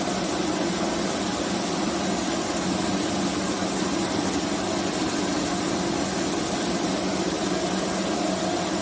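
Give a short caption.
Wet wire drawing machine running while it draws stainless steel wire: a steady mechanical hum and whir that does not change.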